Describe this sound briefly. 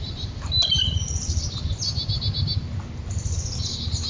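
Wild songbirds chirping and calling in short repeated phrases, with a steady low hum beneath.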